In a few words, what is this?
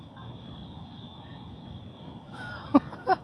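goose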